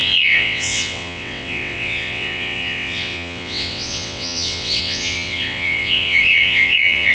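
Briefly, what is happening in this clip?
Birdsong.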